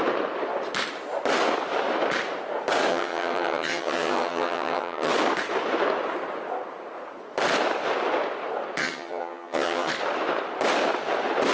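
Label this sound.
fireworks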